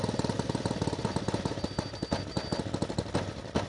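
Saito 125 Golden Knight four-stroke glow engine on a model biplane, slowing down and sputtering out: its steady running breaks up into separate pops that come farther and farther apart as it winds down to a stop.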